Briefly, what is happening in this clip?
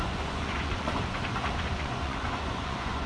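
Keihan 3000 series electric train running at speed, heard from inside the car: a steady rumble of wheels on the rails.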